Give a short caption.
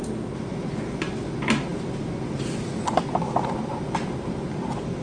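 A metal spoon scraping and scooping ripe avocado flesh from its skin, a few light clicks and scrapes over a steady low room hum.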